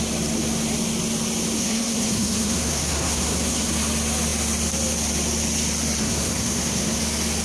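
A steady low mechanical hum with a constant high hiss above it, unchanging throughout.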